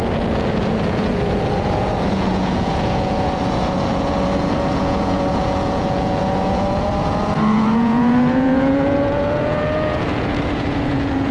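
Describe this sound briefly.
BMW S1000RR's inline-four engine running at speed.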